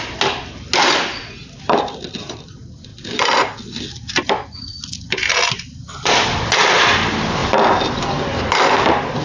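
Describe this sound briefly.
Knocks and clanks of rusty sheet-steel mudguard parts being handled on a wooden bench.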